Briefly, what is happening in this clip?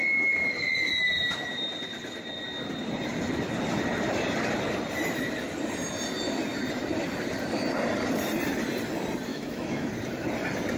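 Double-stack intermodal freight train of container well cars rolling past, a steady rumble and clatter of steel wheels on rail.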